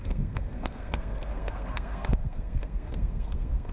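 Wind rumbling on the microphone over a scatter of quick footsteps on tarmac, with faint voices in the background.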